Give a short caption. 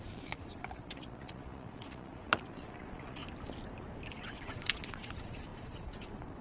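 Knife cutting and scraping a raw fish on a plastic cooler lid.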